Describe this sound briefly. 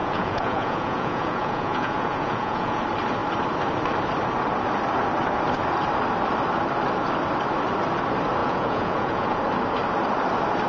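Traditional olive mill running.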